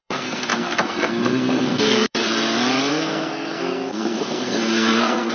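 Vehicle engine running and revving, its pitch rising and falling, broken by two very short dropouts, one just after the start and one a little over one and a half seconds in.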